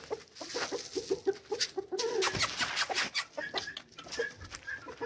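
Chickens clucking in short, repeated calls as they gather at scattered millet, with a run of quick clicks about one and a half to two and a half seconds in and a few higher, shorter calls near the end.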